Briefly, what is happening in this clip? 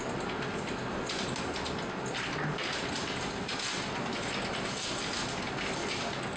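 Computer mouse clicking: short irregular clicks, some in quick pairs, over a steady background hiss.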